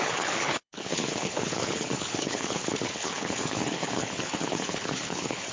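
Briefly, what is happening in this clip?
Steady rain falling on wet stone paving.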